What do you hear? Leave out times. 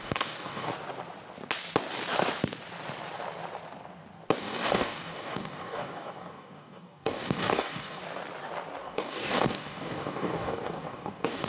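A 120-shot sky shot firework cake firing shell after shell.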